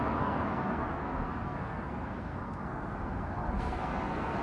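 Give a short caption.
Road traffic, vehicles passing one after another.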